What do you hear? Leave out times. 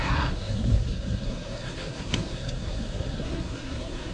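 Wind rumbling on a GoPro's microphone as it rides along on a moving bicycle.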